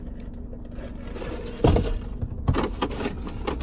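A steady low hum, then about halfway through a knock followed by rustling and light clicks as a paper takeout bag is reached for and handled.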